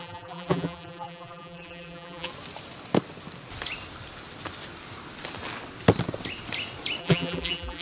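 Scattered knocks and clicks, like footsteps or things being handled, with a quick series of about six short, high bird chirps near the end.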